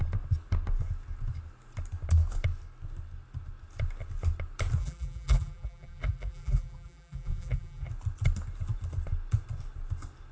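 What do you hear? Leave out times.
Typing on a computer keyboard: irregular runs of keystrokes with short pauses between them, each key a click with a low knock.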